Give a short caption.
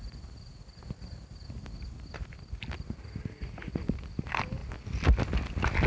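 Footsteps and rustling through grass.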